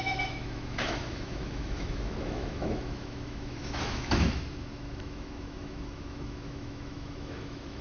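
The last of a beeping door chime ends just after the start, then the train's sliding doors close, shutting with a heavy clunk about four seconds in. A steady low hum from the train runs underneath.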